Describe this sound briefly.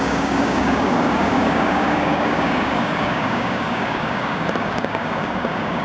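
Heavy rain falling steadily on a city street.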